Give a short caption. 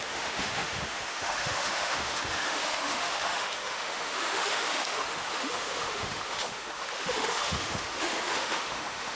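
Choppy lake water splashing and lapping against a rocky shore in a strong wind, with gusts buffeting the microphone several times.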